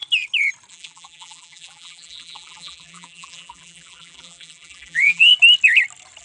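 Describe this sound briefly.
Orange-headed thrush singing: seven short phrases of quick, sweet whistled notes that slide up and down.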